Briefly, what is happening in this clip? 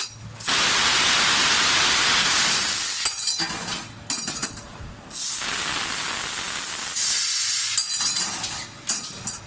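Laser pipe-cutting machine cutting a thin-walled welded pipe.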